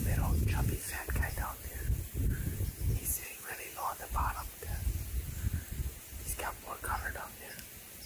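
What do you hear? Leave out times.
Hushed whispered talk.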